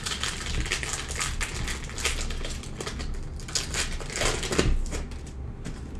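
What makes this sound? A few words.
card pack wrapper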